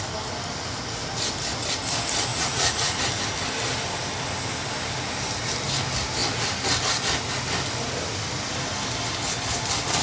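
Pork skin being pricked over and over with a pointed utensil, quick jabbing strokes coming in several spells to pierce the skin so it crisps.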